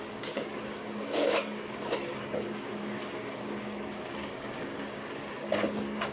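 A steady low mechanical hum, with scattered light clicks and knocks and a short rustling burst about a second in.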